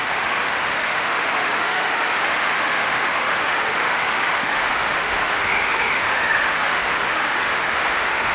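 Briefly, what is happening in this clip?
Concert audience applauding.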